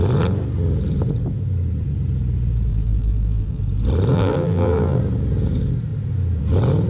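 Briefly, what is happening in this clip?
Camaro SS 6.2 L V8 through its stock exhaust with the resonator deleted, idling and revved in short blips.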